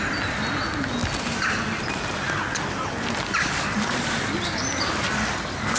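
Outdoor ambience with birds calling in short chirps scattered through it, and faint voices far off.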